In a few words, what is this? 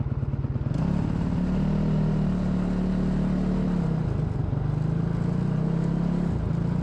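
kart engine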